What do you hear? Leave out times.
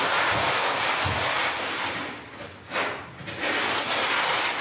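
Hand float rubbing over a wall coated in fine finishing mortar.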